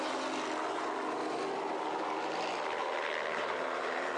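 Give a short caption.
Low-flying helicopter's rotor chop building as it passes overhead, mixed with off-road race car engines running hard over the whoops.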